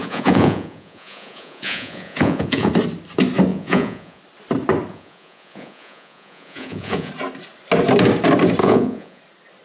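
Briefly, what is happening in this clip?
Plywood panels and pine boards being handled and test-fitted into a wooden frame: irregular wooden knocks and clunks mixed with boards scraping and sliding against each other.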